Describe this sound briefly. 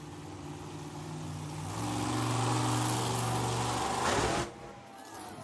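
Monster truck engine running loudly and revving again and again, its pitch rising and falling between spells of steady running.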